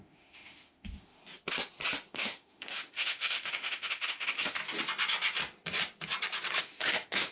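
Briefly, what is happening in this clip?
Makita 18V cordless random orbital sander running against wood in three stretches.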